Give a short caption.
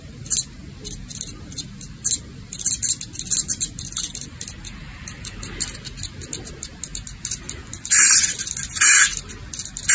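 Small hobby servo motors moving the fingers of a 3D-printed robotic hand, each move a short high-pitched buzz.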